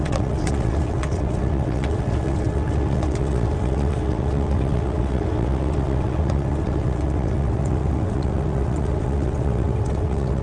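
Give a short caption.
Semi-truck's diesel engine droning steadily at cruising speed, heard inside the cab together with tyre and road noise, with a few faint clicks and rattles from the cab.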